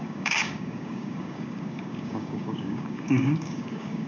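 A quick burst of camera shutter clicks about half a second in, over quiet room tone, with a fainter short sound a little after three seconds.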